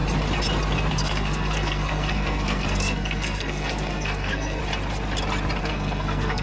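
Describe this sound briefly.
Komatsu D20A crawler bulldozer's diesel engine running under load, with the steel tracks clanking and rattling.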